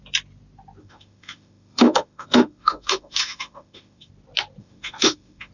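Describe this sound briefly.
Small handling sounds from fitting a replacement battery into an opened iPhone 7: scattered sharp clicks and taps.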